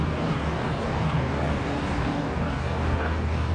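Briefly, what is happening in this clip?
A vehicle engine running steadily, a loud constant drone over a low hum.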